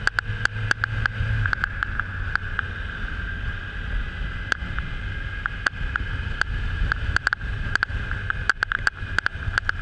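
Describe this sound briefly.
Yamaha FZ6R's inline-four engine running while riding, muffled and mixed with a low wind rush, its pitch rising and falling with the throttle.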